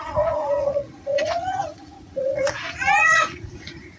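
A cat meowing four times in short, wavering calls, the last the loudest.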